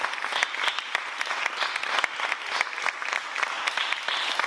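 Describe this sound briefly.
Audience applauding, dense steady clapping that keeps up at an even level.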